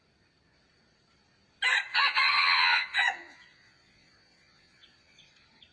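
A rooster crows once, a loud crow lasting about a second and a half, over a steady high-pitched insect drone.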